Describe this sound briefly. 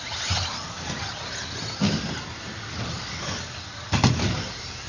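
Radio-controlled off-road buggies racing round an indoor track: a steady background of motors and tyres, broken by a series of thuds from cars landing jumps and hitting the track.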